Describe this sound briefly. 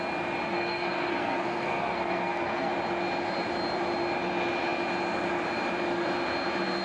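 Jet aircraft engines running steadily: a constant whine made of a few held tones over a broad rush.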